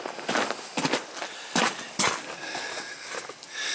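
Footsteps on packed snow: a series of irregular steps, the loudest two a little under two seconds in.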